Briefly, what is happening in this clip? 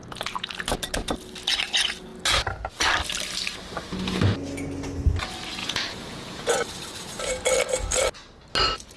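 Quick run of kitchen prep sounds: dishes and utensils clinking and knocking, stirring and pouring, in a rapid series of short clicks.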